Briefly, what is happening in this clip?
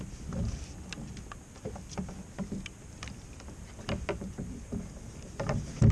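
Handling noises on a fishing kayak as a rockfish is clipped onto a stringer: light clicks and knocks.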